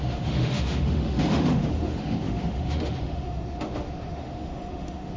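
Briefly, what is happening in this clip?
SMRT C151 electric metro train running at speed, heard from inside the car.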